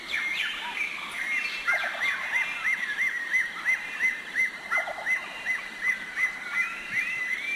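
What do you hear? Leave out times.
Birds chirping and calling.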